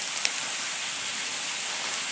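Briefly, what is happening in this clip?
Wood campfire burning: a steady hiss from the flames with frequent irregular pops and snaps from the burning logs.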